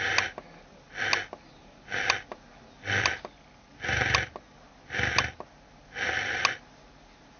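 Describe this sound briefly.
Stock Ford Ranger car radio being tuned step by step up the medium-wave band.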